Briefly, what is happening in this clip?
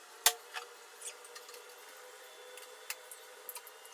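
Handling noises from a wooden aquarium hood being lifted off the tank and turned over.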